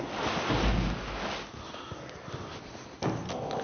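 Footsteps and clothing rustle as people climb an indoor staircase, with a heavy low thump about a second in and a sharp knock a little after three seconds.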